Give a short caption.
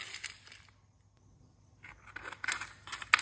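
Crunchy baked granola clusters being handled and broken apart on a parchment-lined pan.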